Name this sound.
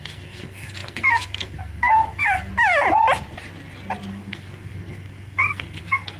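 puppy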